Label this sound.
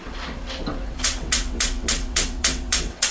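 stove igniter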